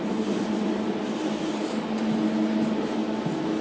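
A steady mechanical hum with a few faint clicks.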